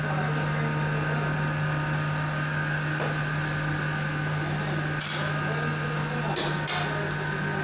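Steady electrical hum of running lab equipment, an XRF gold analyzer and its computer, with three short clicks about four and a half and six and a half seconds in.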